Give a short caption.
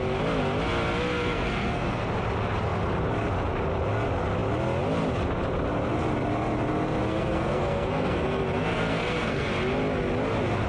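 Dirt late model race cars' V8 engines running hard around a dirt oval, loud and continuous. The engine pitch rises and falls a few times as the cars get on and off the throttle through the turns.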